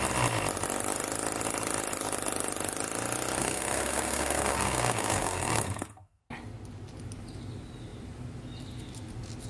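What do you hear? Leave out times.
Homemade single-cylinder two-stroke engine, converted from a refrigerator compressor, running on fuel squirted into its intake port.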